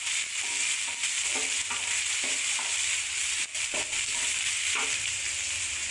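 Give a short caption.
Chopped garlic and green onion frying in hot oil in a nonstick pan: a steady sizzle, with a wooden spatula scraping and tapping as it stirs.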